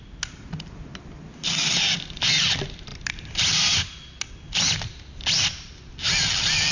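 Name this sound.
drill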